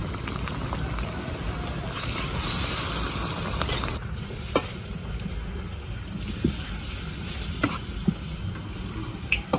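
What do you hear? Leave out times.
Whole batter-coated frogs deep-frying in a wok of hot oil: a steady sizzle.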